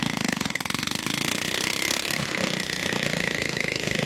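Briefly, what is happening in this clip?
Pro-stock racing lawn tractor's 13.5 hp Briggs & Stratton engine running hard as it drives around, its pitch rising and falling again and again with the throttle.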